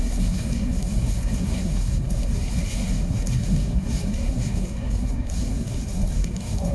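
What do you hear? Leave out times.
Steady low rumble of engine and tyre noise heard inside a vehicle's cab while driving at road speed.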